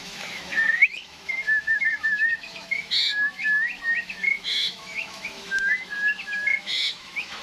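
Asian pied starling singing: a run of short, clear whistled notes with three harsh rasping bursts about a second and a half apart, mixed with a man whistling to the bird.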